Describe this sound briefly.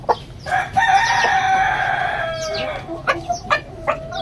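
Crested chickens pecking at a head of lettuce: quick sharp pecking clicks over a steady clucking. A few drawn-out calls rise out of it.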